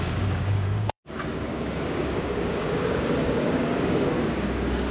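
Steady outdoor street background noise with a low rumble, broken by a brief dropout to silence about a second in; the rumble grows a little stronger near the end.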